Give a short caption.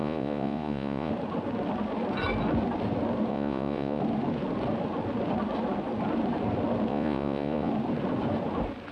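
Steady rumbling noise of a train running.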